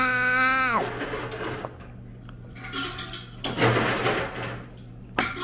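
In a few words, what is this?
child voice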